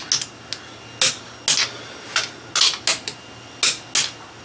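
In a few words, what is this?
wrench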